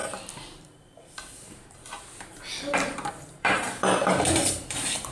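Steel drinking tumblers and plates knocking and clinking on a glass tabletop during a meal, quiet at first, then busier, with two sharp knocks about three and a half seconds in.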